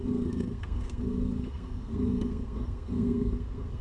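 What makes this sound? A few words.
cat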